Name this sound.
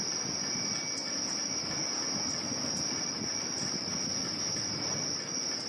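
insects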